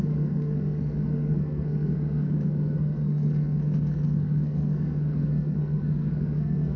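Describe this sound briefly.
Steady low drone and hum inside the cabin of a Boeing 737-700 standing on the ground, unchanging throughout.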